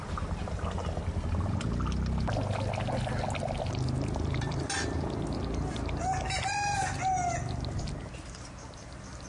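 A rooster crows once, about six and a half seconds in, over hens clucking. There is a low rumble through the middle and a single sharp knock a little before the crow.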